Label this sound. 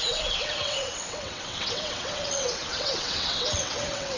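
dove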